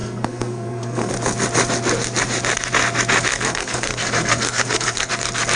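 Serrated bread knife sawing lengthwise through a crusty loaf of French bread, a rapid run of even, crunching strokes that stops near the end.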